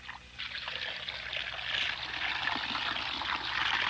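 Liquid pouring and splashing: a steady rushing hiss that starts about half a second in.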